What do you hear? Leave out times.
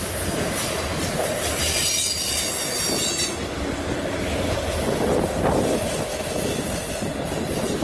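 Freight cars rolling past in a curve: a steady rumble of steel wheels on rail, with high-pitched wheel flange squeal coming and going.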